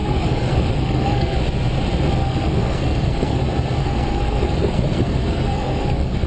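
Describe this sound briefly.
Steady, loud rumbling rush of airflow in a glider's cockpit during a low approach to an emergency field landing.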